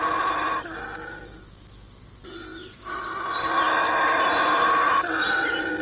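Male black howler monkey roaring: two long, deep roars, the first breaking off about half a second in and the second starting about three seconds in and lasting about three seconds. A steady high-pitched insect drone runs behind.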